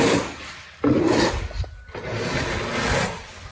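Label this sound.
snow shovel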